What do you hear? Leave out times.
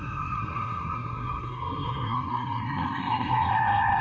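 Approaching fire apparatus siren in one long wail, its pitch falling slowly and evenly, over a low steady rumble, growing louder as it nears.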